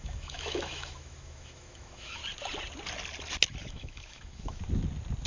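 A hooked bass being reeled in on a baitcasting reel, with a single sharp click about three and a half seconds in. Near the end the fish splashes and thrashes at the surface, the loudest part.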